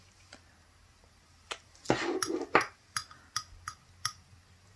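Metal palette knife clicking against a glazed ceramic tile as gel polish is mixed on it: a brief louder scrape about two seconds in, then a run of light, sharp ticks a little over two a second.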